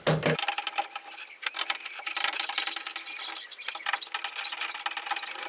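Dense metallic clicking and rattling from a hand tool working the small bolts that hold an interior door handle in a car door.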